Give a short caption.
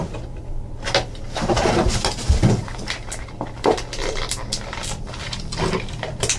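Hands handling a cardboard trading card box and its wrapped packs: irregular knocks, taps and scrapes against the table, with rustling. A faint steady low hum lies underneath.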